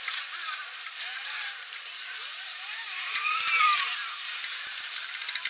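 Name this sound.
ratchet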